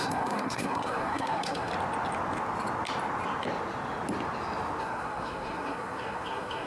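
Scattered light clicks and taps of small aluminium and plastic RC axle parts being handled and fitted together, over a steady background hiss. There are about half a dozen sharp clicks, the last two close together near the end.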